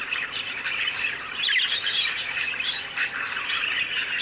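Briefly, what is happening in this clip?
Recording of a flock of wild budgerigars chattering, many quick overlapping chirps and warbles, played through computer speakers.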